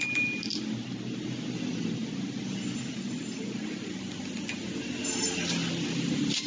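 Quick light metal-on-metal taps, about five a second with a ringing note, as a ball bearing is driven onto a motor armature shaft; they stop about half a second in. A steady low rumble runs underneath, with a couple of sharp metal clicks later.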